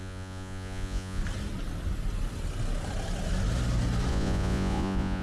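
A car passing close by and driving on, its engine hum and tyre noise swelling to the loudest point about three and a half seconds in, over a steady hum of street traffic.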